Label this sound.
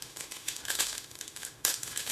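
card pack wrapper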